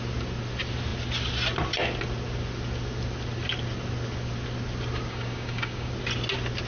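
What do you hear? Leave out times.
Scattered sharp clicks and short plastic clatters as the pump controller's plastic housing and cable plugs are handled and pried at.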